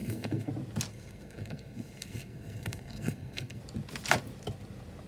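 Glue stick rubbed round the edges of a piece of card packaging, with faint scattered taps and paper handling; one sharper tap about four seconds in.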